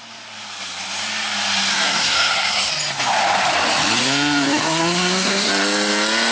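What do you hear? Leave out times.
Rally car engines revving hard as several cars in turn accelerate through a tight corner. Each engine's pitch climbs and drops again and again with the gear changes, and sharp cuts join one car to the next.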